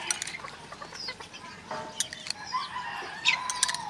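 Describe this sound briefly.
Chickens clucking and a rooster crowing, in two bouts.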